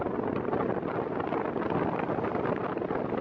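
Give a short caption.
Electric pedestal fan (Arno VB40, 40 cm) running on its lowest speed, a steady rough rush of moving air buffeting the microphone.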